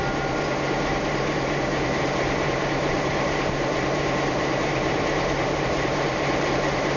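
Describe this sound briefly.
GMD FP-9 diesel locomotive idling steadily, its EMD 567 engine giving a constant low hum.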